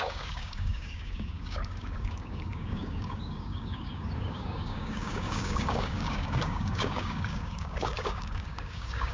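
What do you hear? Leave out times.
A hooked trout splashing at the water's surface as it is reeled to the bank and netted.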